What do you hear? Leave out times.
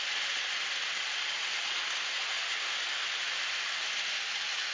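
Two Plarail battery-powered toy shinkansen trains, an E5 and an E6 in full formation, running together on plastic track, giving a steady whir from their small motors and wheels.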